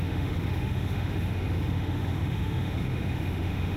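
Steady low rumble of rig machinery running, with a faint steady high-pitched tone over it.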